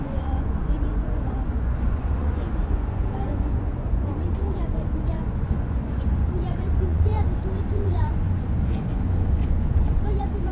Pl. Hubert Dubedout, Grenoble, France - Dimanche matin
Près du pont traversant l'Isère, les bruits de la circulation.
11 September 2022, 09:50